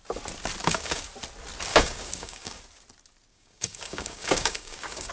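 Dry dead wood cracking and splintering as it is broken off a fallen tree, in two bouts of irregular cracks with a pause between; the sharpest single crack comes about one and a half seconds in.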